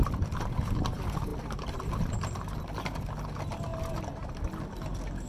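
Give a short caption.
Hooves of several horses walking on a paved street, clip-clopping in many overlapping, irregular clicks.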